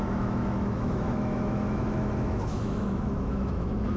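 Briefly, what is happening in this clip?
Koenig C62 Porsche 962 race car's turbocharged flat-six engine running hard at speed, heard from inside the cockpit, its pitch rising and falling through the gears and corners. A few brief sharp sounds cut through the engine noise.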